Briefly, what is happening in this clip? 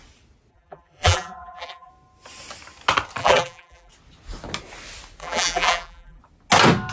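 Plastic pump-action Nerf dart blaster being handled and fired.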